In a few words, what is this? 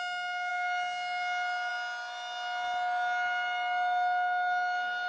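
tornado siren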